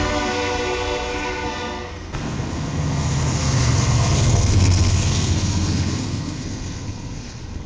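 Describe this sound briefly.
Freight train passing with wheel and car rumble.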